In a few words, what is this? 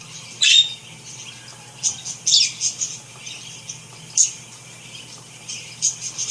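parakeet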